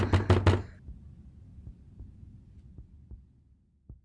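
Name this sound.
door knocking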